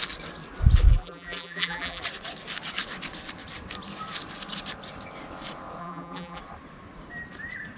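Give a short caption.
Knife scraping the bark of a wild apple branch in quick, rapid strokes, baring the wood for an air layer.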